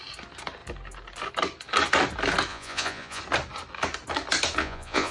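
Stiff clear plastic clamshell packaging crackling and clicking as it is bent and pulled apart by hand, in irregular bursts.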